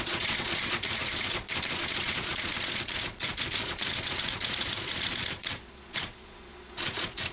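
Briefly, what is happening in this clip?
Olympia Model 50/51 electric typewriter being typed on fast: runs of rapid clacking keystrokes with short pauses between them, over the steady hum of its running motor.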